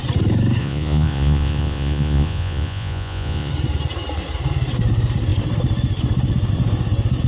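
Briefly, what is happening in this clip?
Bajaj Avenger 220 Street's single-cylinder engine running steadily as the motorcycle rides over a rough gravel track.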